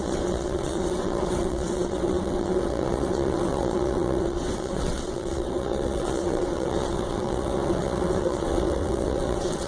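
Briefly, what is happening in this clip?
Interior noise of a 2009 Orion VII transit bus under way: a steady engine and drivetrain hum with a whining tone over a low rumble, and a few faint rattles.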